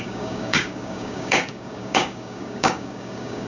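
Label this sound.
taps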